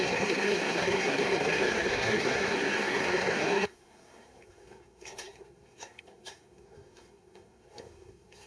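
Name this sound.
electric drill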